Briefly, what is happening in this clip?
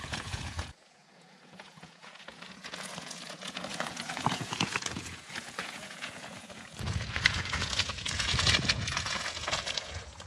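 Electric mountain bike riding over a rocky trail: tyres crunching and clattering on stone and gravel over a low rumble.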